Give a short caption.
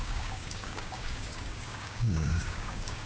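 Shower water running and spattering, with scattered drips and small ticks.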